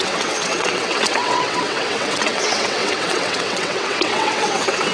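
Rain falling through forest foliage: a steady hiss with scattered drops tapping close by, one sharp tap about four seconds in.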